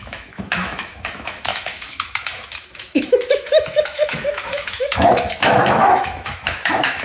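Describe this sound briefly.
A young dog barking and whining excitedly at metal kitchen tongs, amid many sharp clicks.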